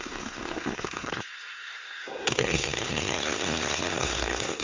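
Welding arc crackling and sputtering as a weld bead is laid on a broken steel air-ride bracket. The arc stops about a second in, then strikes again a second later and runs on louder.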